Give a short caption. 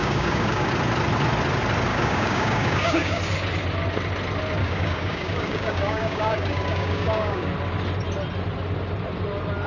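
Steady truck-yard noise: a truck engine running at idle.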